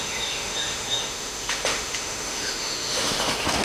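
Forest bird calling in a quick series of short high notes, about three a second, that stops about half a second in, over a steady high thin tone. Leaves rustle and crackle near the end.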